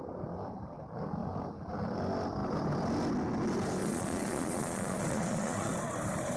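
A pack of flathead-engine racing karts running hard past at close range. The engine noise builds about two seconds in and stays loud as they go by.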